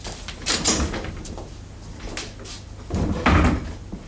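A door being opened and shut: a few latch clicks and knocks about a second in, then a heavy thud as the door closes, about three and a half seconds in.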